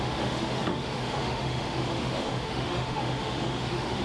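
Steady hum and rushing noise of running kitchen machinery, with one faint click about a second in.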